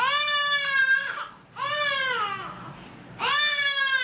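Baby crying in three long, high wails with short breaths between, each wail falling in pitch at its end, as she is given an injection in the buttock.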